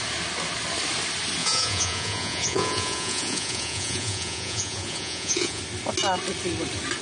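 Steady sizzle of food frying in a pan on a wood-fired stove, with a few sharp metal clinks of utensils against pans that ring briefly, the loudest about two-thirds of the way through.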